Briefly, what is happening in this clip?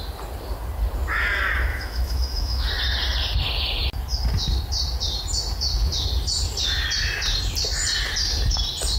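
Songbirds singing in a garden.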